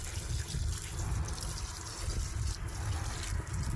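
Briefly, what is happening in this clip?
Water trickling from a plastic watering can's spout onto dry soil around catnip seedlings, with a steady low rumble underneath.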